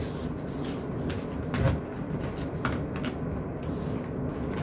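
Tarot cards being gathered up off a table mat and stacked by hand: soft sliding rustles with a few light taps of card against card.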